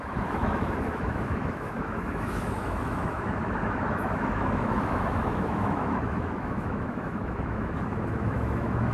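Steady city street ambience: a constant hum of road traffic with no distinct events.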